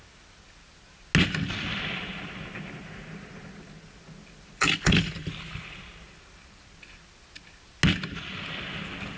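Aerial firework shells bursting: a bang, then two in quick succession, then another, each followed by a fading hiss.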